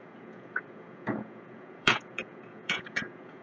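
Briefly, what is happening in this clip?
Metal ladle clinking and knocking against a steel kadai while fried bondas are lifted out of the oil.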